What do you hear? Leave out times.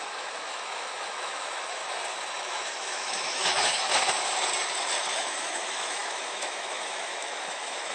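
Ace Trains O gauge A4 locomotive and its seven teak coaches running on three-rail track, a steady rolling rattle of wheels on rail that grows as the train approaches.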